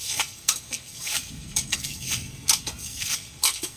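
Clear plastic container scooping muddy floodwater off a floor, with water sloshing and a string of sharp splashes at irregular intervals.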